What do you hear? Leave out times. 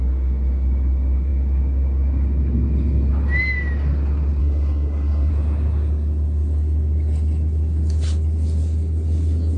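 Thunder rumbling: a deep, continuous low rumble that swells several times.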